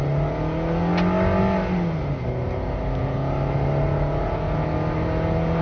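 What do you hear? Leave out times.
Perodua Myvi's 1.5-litre naturally aspirated four-cylinder engine at full throttle through its four-speed automatic, heard from inside the cabin.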